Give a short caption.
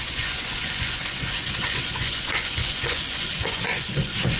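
Pork belly pieces sizzling in a hot pan as a wooden spatula stirs and scrapes them, with frequent light clicks of the spatula against the pan.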